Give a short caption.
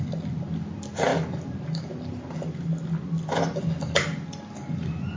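Fingers scooping and squeezing wet, watery rice in a steel plate: soft squelches and drips with scattered light clicks of fingers on the metal, along with quiet chewing. The sounds are faint.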